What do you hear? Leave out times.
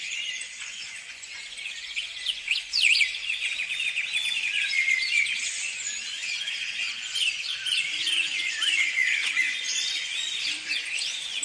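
Many small birds chirping and singing at once, a dense chorus of short high chirps.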